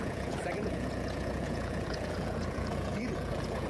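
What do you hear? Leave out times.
Swaraj 744FE tractor's three-cylinder diesel engine running steadily under load while driving a gear rotavator through the soil.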